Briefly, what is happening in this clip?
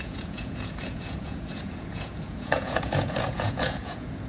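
A kitchen knife sawing back and forth through a roasted beef tri-tip with a crunchy, crusted outside, in three runs of quick scraping strokes.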